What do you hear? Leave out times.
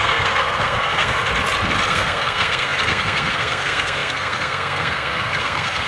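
Fendt 936 tractor working under load as it pulls a CLAAS Quadrant 5300 big square baler through straw: a steady engine drone mixed with the baler's continuous mechanical clatter and low, irregular knocking.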